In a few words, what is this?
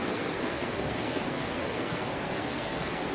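ambient noise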